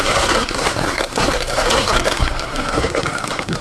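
Clear plastic parts bag crinkling and rustling as it is handled, with many small crackles throughout.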